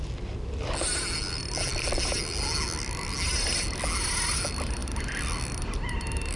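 Spinning reel being cranked steadily, winding in line on a freshly hooked fish, with small mechanical ticks from the reel.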